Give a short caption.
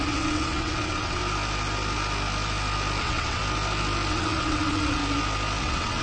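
Sculpfun S30 Ultra laser cutter running: a steady hum and a steady high whine, with the stepper motors' tone wandering up and down in pitch as the laser head traces the curves of the design.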